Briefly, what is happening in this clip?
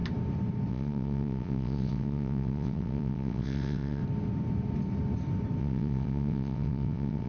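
Steady cabin noise inside an Airbus A350-900 taxiing: a low, even rumble from its Rolls-Royce Trent XWB engines at taxi thrust and the rolling airframe.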